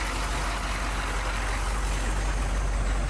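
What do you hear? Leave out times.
1991 AM General M998 Humvee's 6.2-litre V8 diesel idling steadily.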